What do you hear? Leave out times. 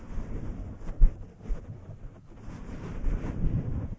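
Hands rubbing and massaging the silicone ears of a 3Dio binaural microphone in rough strokes.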